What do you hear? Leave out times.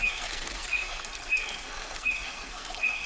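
Forest ambience.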